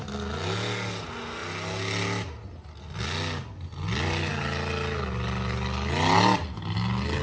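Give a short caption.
Monster truck engine revving up and down over and over as the truck drives the dirt arena, the pitch climbing and dropping with each throttle stab.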